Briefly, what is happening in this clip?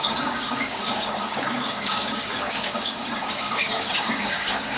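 Water splashing in a bathtub as a small wet dog is scrubbed by hand, with a few short louder splashes.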